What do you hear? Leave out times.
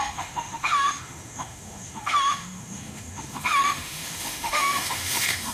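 Chicken clucking.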